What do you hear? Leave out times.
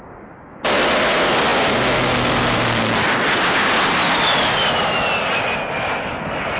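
A-10 Thunderbolt II's twin TF34 turbofan engines as the jet passes close by: a loud rushing jet noise with a high whine falling in pitch as it goes past.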